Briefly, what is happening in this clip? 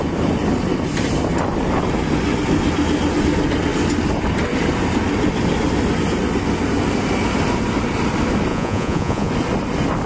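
Heavy diesel engine of a Cat 777 rigid haul truck running loud and steady at close range while the truck moves and hoists its dump body to tip its load of rock.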